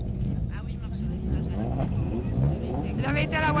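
Several autocross race-car engines running together, their pitch rising and falling with throttle blips.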